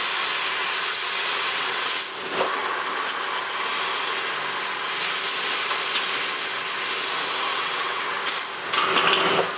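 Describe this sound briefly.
Laguna FC fiber laser cutting stainless steel sheet: a steady hiss of the cutting head's assist gas jet through the cut, with a few brief bursts along the way.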